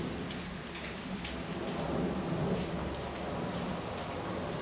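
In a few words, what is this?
thunderstorm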